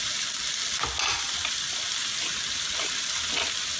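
Diced onions and bell peppers sizzling in oil in a frying pan, a steady hiss. A sharp clack about a second in and a fainter one near the end.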